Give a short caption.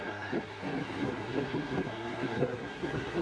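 Motorboat engine droning steadily over the lake, with wind gusting on the microphone.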